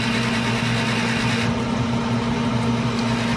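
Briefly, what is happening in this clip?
Traeger pellet grill's electric fan motor running with a steady hum while the grill smokes.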